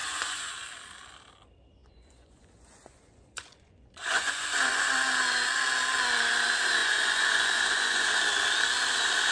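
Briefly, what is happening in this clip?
Stihl battery-powered pole saw's electric chain motor whining as it cuts a branch.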